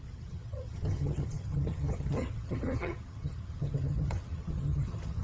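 Two cats play-wrestling on a fabric sofa: scuffling and rustling of the cover with scattered soft pats and thumps of paws.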